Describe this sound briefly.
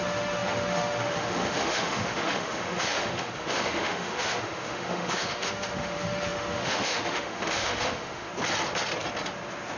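Rear-loading garbage truck's compactor at work: the engine and hydraulics hum steadily while waste is crushed in the hopper.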